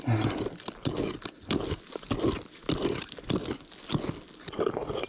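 Repeated strokes of a pointed digging tool chopping into dry, stony earth, about one or two strikes a second with gravel and soil crunching between them, while digging deeper for a buried metal-detector target.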